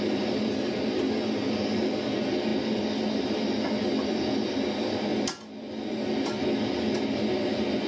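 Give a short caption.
Single heavy hammer blows on a top tool (set hammer or punch) held on red-hot steel on an anvil while forging tongs.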